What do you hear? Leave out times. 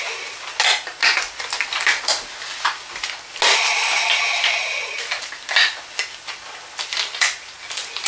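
Breathing through an anaesthesia face mask and its breathing circuit.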